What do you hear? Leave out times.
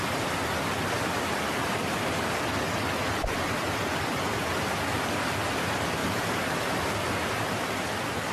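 Steady rush of a mountain stream, an even wash of water noise.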